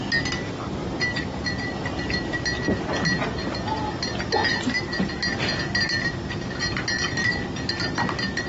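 Metal teaspoon stirring tea in a small glass, a run of quick, irregular high clinks with a light ringing tone.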